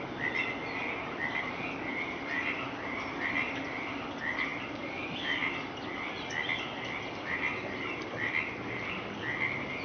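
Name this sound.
frog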